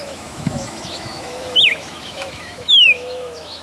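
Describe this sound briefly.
Birds calling.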